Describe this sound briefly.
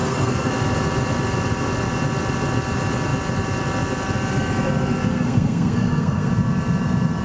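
Scattered clicks and knocks of handling.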